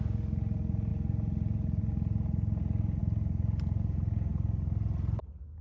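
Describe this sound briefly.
Small outboard motor on an aluminium jon boat running at low speed, a steady pitched motor hum that grows louder as the boat comes closer.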